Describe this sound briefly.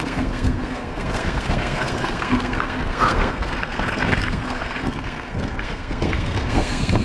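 Wind buffeting the microphone of a rider's camera while a bicycle rolls along a dirt trail, with tyre and trail crackle throughout.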